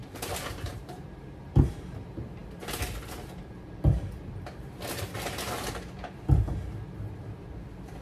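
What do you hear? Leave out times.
Objects being handled on a kitchen countertop while tidying.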